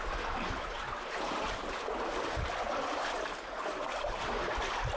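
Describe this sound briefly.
Muddy floodwater in a slot canyon sloshing and splashing steadily as a hiker wades through it, with wind rumbling on the microphone.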